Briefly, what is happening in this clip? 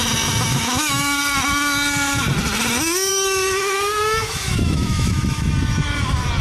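Small nitro glow engine of a Losi RC buggy revving up and down as it is driven.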